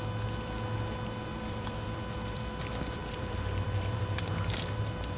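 Hands pressing and patting raw ground breakfast sausage around a stuffed jalapeño: faint soft squishes and small pats, with a small cluster about four and a half seconds in. A steady low hum runs underneath.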